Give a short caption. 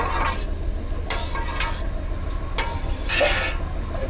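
Metal spoon stirring liquid in a stainless steel pot, with light clinks and a few short scrapes against the pot, over a steady low hum.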